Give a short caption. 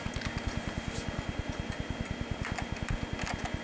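Computer keyboard keys pressed one at a time, slowly and unevenly: single sharp clicks with pauses between them, over a faint low, steadily pulsing hum.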